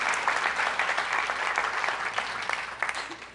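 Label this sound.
applause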